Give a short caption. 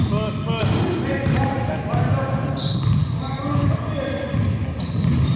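Basketball game on a hardwood gym court: the ball bouncing as it is dribbled, sneakers squeaking, and players' voices calling out, echoing in the large hall.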